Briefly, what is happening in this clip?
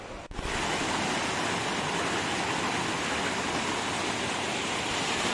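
Rushing water of a small rocky stream, a steady even rush.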